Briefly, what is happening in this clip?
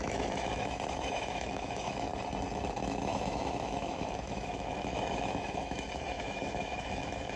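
Stick-welding arc of a 3/32 E6010 electrode at about 70 amps running a root pass on 4-inch steel pipe: a steady, harsh crackle and sizzle.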